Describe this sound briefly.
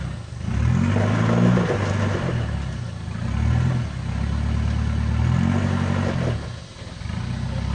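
Land Rover Discovery 1's 300Tdi 2.5-litre four-cylinder turbodiesel working under load as the truck crawls up a rocky step. The revs rise and fall again and again.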